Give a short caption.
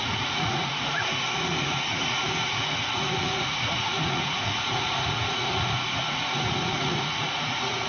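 High-speed spindle of an fbots fcarve PCB Master CNC engraver running steadily with a whine of several high tones while its engraving bit cuts into aluminium plate.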